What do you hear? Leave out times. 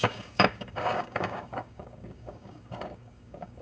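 Small metal parts being handled and set down on a workbench: a metal holding block and an encoder head clicking and clinking into place.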